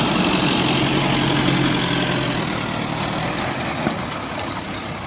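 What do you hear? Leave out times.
Farm tractor's diesel engine running under load while pulling a disc plough through the soil.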